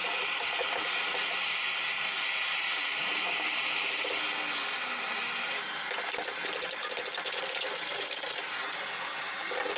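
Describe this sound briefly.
Handheld gas cartridge torch hissing steadily as it heats old underseal on a car's underbody, with a scraper rasping and knocking at the softened underseal in short, irregular strokes.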